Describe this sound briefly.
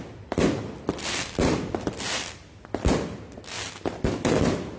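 Consumer fireworks cake firing shot after shot: a rapid, continuous run of launch thumps and aerial bursts, with a few short pauses between volleys.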